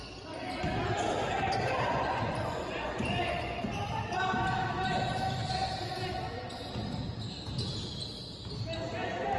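Basketball being dribbled on a hardwood gym floor, a run of bounces echoing in a large hall, with players' voices calling out over it.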